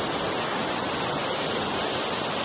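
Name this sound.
waterfall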